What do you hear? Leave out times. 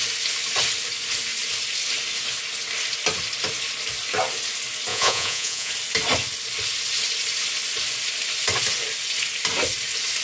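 Sausage and ham frying in a pan on a gas stove: a steady sizzle.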